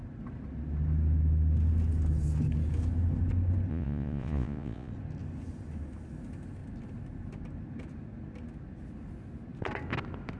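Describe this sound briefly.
Engine and road noise heard from inside a moving car.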